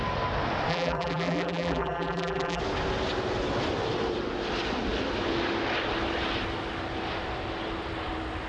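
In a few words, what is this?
jet airliner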